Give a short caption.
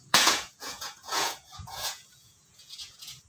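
Thin sheet-metal elbow segments for insulation jacketing clanking and knocking as they are handled and fitted together.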